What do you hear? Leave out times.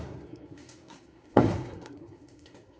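Hand hammer striking a reinforced concrete slab to break it up.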